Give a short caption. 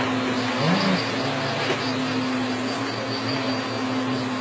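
Heavy machinery engine running steadily.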